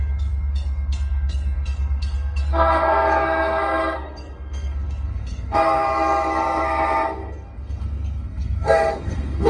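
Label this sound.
train horn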